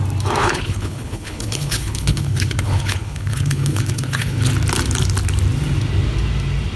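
A hand pressing and kneading a large mass of freshly activated clear-glue slime in a glass bowl: wet squishing with many small crackles, over a low rumble.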